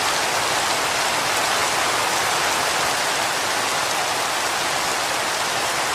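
Steady rain falling: an even, faint hiss with no breaks or claps of thunder.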